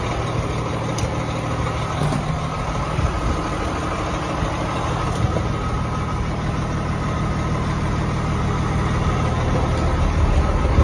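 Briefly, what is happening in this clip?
Heavy dump truck's diesel engine idling steadily, with a few light clicks and knocks on top.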